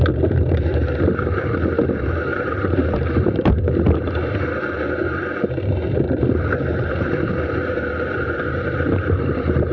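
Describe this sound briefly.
Mountain bike descending a dirt singletrack at speed: a constant rush of wind and tyre noise with frequent sharp rattles and knocks as the bike goes over bumps and roots.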